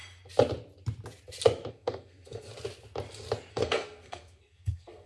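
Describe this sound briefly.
Irregular knocks, taps and rustling as hands break up watermelon chunks and push them into a Magic Bullet blender cup, over a steady low hum.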